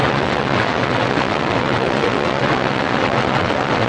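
CB radio receiver hissing with steady band static on an open channel, no station keyed up, with faint wavering voices or tones buried under the noise.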